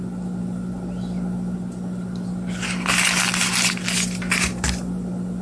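Crinkling and rustling for about two seconds near the middle, over a steady low hum.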